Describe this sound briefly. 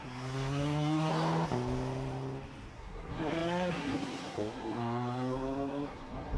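Performance car engines revving hard and accelerating past, the engine note climbing and dropping again several times as the cars shift and go by.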